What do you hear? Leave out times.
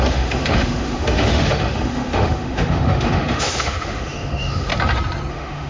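Garbage truck engine running while the Curotto-Can's automated arm grabs a wheeled trash cart, lifts and tips it into the can, and sets it back down.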